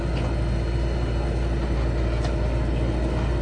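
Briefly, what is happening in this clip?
Bobcat T595 compact track loader's diesel engine running steadily under load as it climbs onto a steel-framed flatbed trailer.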